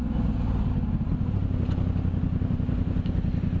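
Yamaha MT-07's 689 cc parallel-twin engine running through an aftermarket Arashi exhaust as the motorcycle rides slowly in traffic, a loud, steady, low pulsing exhaust note.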